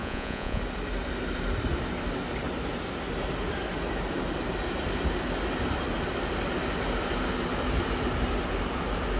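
A train moving through a railway station: a steady rumble with a faint steady hum running through it.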